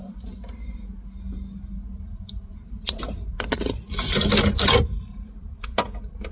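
Wiring being pulled out from behind a truck's dashboard, namely an aftermarket kill switch and its wires. The handling makes a few rustles and plastic clicks, with the loudest scrape of cable about four and a half seconds in.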